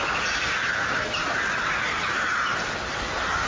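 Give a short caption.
Birds calling over and over with harsh, rough calls.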